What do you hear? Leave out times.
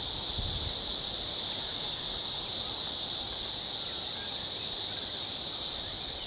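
Steady high-pitched insect chorus from the roadside forest.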